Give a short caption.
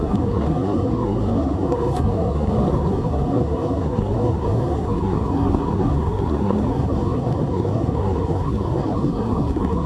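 Steady cabin noise of an Airbus A320 in the climb, heard from a window seat by the wing: its CFM56 turbofans at climb thrust and the rush of air over the fuselage, a low even noise with faint steady hums over it.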